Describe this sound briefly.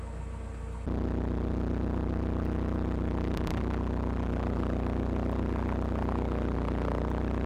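Robin DR500 light aircraft's piston engine and propeller running steadily at low power while taxiing, heard through onboard cameras.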